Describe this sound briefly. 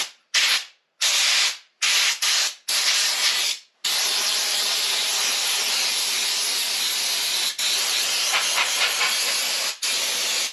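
Air-powered spray gun with an extension wand hissing as it sprays Fluid Film lanolin rust protection.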